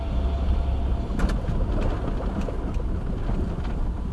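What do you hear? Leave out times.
City driving heard from inside a car.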